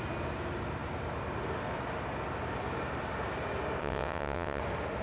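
Jet airliner after touchdown, heard as a steady, even rumble and hiss of engine noise from a distance.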